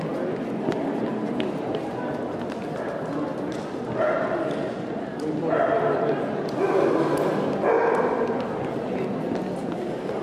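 A dog barking four times in quick succession about halfway through, each call under a second long, over steady crowd chatter.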